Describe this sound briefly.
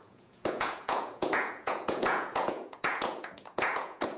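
A slow clap by a small group.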